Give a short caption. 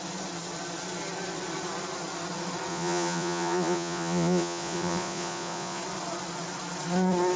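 Garden bumblebees buzzing in flight around the entrance of their nest box.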